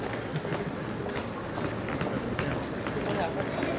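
Busy street ambience: indistinct voices of passers-by and many quick footsteps clicking on paving.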